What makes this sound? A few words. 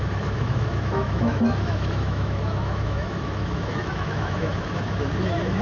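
tractor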